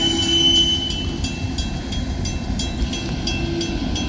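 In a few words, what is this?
diesel locomotive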